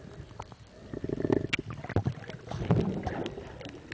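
Muffled water sloshing and bubbling around a camera held underwater, with many scattered sharp clicks and a rougher burst of noise between about one and two seconds in.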